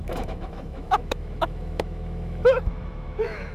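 A man laughing in short, separate bursts over the low, steady running of the BAC Mono's engine.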